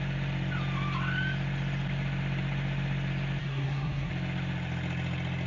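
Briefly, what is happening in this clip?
Heavy diesel earthmoving machinery running.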